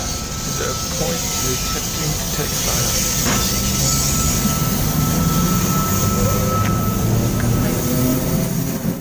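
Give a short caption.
Four-car NSW TrainLink V set double-deck electric train pulling out and running past close by.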